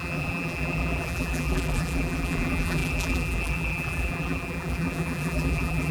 berlin: plänterwald - the city, the country & me: promenade
squeaking sound of the ferris wheel in the abandonned spree park, towboat moves empty coal barges away, crows
the city, the country & me: february 8, 2014